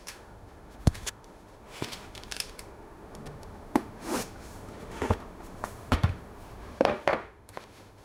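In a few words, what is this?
plastic wrap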